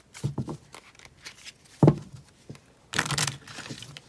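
Tarot deck being handled and shuffled: a few light clicks, a thump about two seconds in, then a quick rustling run of cards being shuffled about three seconds in.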